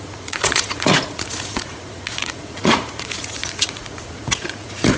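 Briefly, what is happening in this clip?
Plastic-packaged stencils being flipped through one after another.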